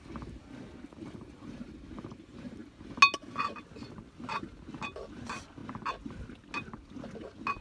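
Metal spoon stirring meat in a metal cooking pot and clinking against it with a ringing tone, about two strikes a second from about two and a half seconds in; the first strike is the loudest. A wood fire burns underneath with a low, steady sound.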